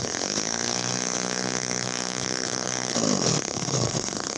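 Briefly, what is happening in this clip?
A few clicks.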